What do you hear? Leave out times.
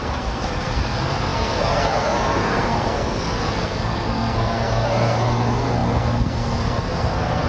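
Traffic noise: a motor vehicle passes.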